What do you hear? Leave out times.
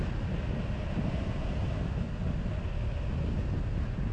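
Steady rush of airflow buffeting the microphone on a hang glider in flight, heavy and rumbling low down, with a faint wavering tone running through it.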